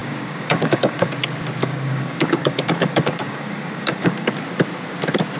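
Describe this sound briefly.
Typing on a computer keyboard: short runs of quick keystrokes with brief pauses between them.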